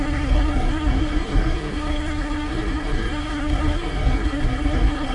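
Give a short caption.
Steady electrical hum made of several fixed tones, with a low, uneven rumble underneath that comes and goes.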